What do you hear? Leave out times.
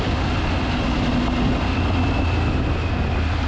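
A vehicle engine running under way, a steady low rumble whose pitch drifts up and down as the revs change.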